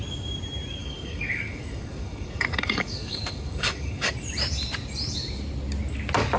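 Wild birds singing, with clear whistled notes. Several light handling clicks follow, then one sharp knock near the end.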